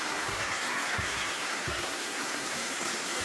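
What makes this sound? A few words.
stream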